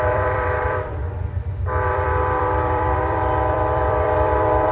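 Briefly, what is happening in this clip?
An approaching diesel locomotive sounding its multi-chime air horn in a series of blasts.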